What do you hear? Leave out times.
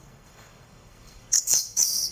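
Orange-headed thrush singing in about six spells of rapid, high, varied phrases separated by short pauses. It is a caged bird the keeper calls half in breeding condition, singing steadily.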